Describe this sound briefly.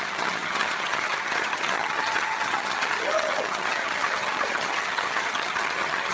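Concert-hall audience applauding steadily and densely.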